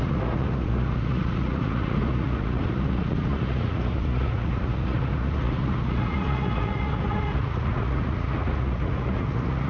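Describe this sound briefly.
Motorcycle engine running steadily under way, with continuous road noise, on a ride through city traffic.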